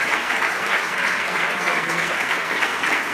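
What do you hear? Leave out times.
A crowd of people applauding steadily and at length, dense clapping that does not let up.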